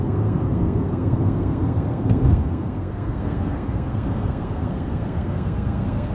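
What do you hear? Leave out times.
Steady low road and engine noise heard from inside a vehicle travelling at speed on an expressway, with a few brief thumps.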